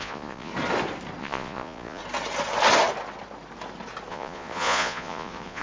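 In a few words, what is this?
shovel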